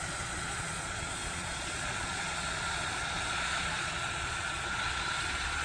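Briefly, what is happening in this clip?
A Batik Air airliner's turbofan jet engines running as it taxis past close by.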